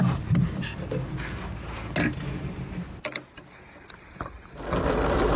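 Light metal clicks and knocks as a countersink bit is fitted into a drill press chuck, then the drill press motor starts about four and a half seconds in and spins up to a steady running hum.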